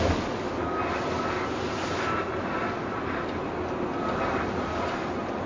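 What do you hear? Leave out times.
Cabin noise of a Jaguar I-PACE electric car pulling away from a stop: tyre and road noise builds with a faint whine that rises in pitch.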